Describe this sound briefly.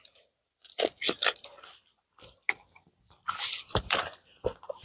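Mussel shells crunching and clicking in irregular bursts as mussels are picked off the shore and gathered.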